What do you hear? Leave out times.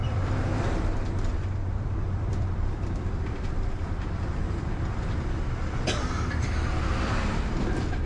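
City bus driving in traffic.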